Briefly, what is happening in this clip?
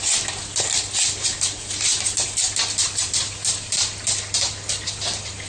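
Macaw gnawing with its beak.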